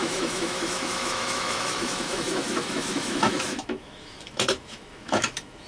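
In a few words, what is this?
milling machine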